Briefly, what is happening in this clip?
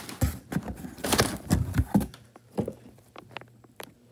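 Cardboard shipping box flaps and crumpled brown packing paper being handled and rustled.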